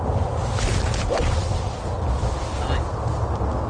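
Golf iron swung at a teed ball, striking it with a single sharp click about a second and a quarter in.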